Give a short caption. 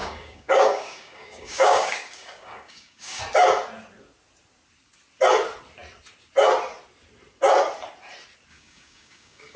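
Two American bully pit bulls in a scuffle, one dog correcting the other.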